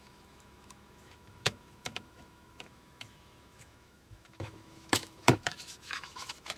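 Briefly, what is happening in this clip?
Kitchen handling sounds.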